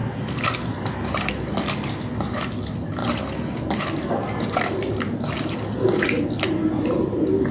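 Hand mixing raw chicken pieces in a bowl with salt and baking soda: irregular soft wet squelches and clicks as the meat is turned over.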